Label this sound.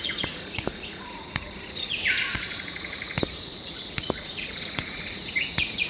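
insects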